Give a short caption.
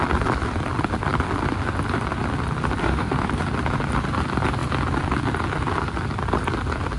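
Steady heavy rain falling on an umbrella, with a few dull low thumps spaced through it.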